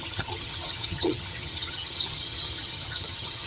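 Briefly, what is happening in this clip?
Thick beef-and-chana-dal mezbani daal simmering in a pan.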